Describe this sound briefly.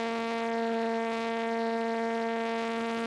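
Electric motor and propeller of a ParkZone T-28 Trojan RC plane, heard from its onboard camera.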